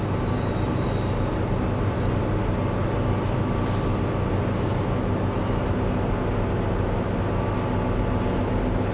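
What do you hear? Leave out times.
SNCF BB 17000 electric locomotive running with a steady electrical hum as it moves along the platform.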